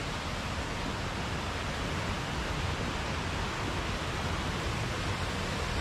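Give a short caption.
River running high with a lot of water, rushing over rocks in a steady wash.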